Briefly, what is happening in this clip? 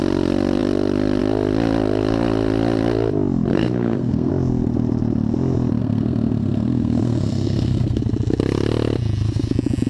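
Motocross dirt bike engine, heard close up from an onboard camera, revving hard as it laps a dirt track. The pitch climbs and drops over and over as the rider works the throttle and shifts gears.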